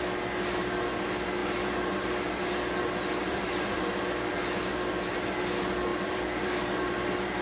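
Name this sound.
spindle sander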